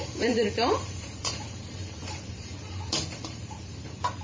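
Metal slotted ladle knocking and scraping against an aluminium kadai while carrots and peas are stirred, with a few sharp knocks spread through the stirring.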